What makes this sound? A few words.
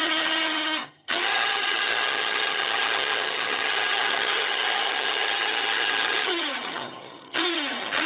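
cordless drill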